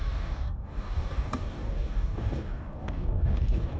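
Wind buffeting the microphone and water lapping around a plastic fishing kayak, a steady gusty rumble broken by a few light clicks from handling the rod and lure.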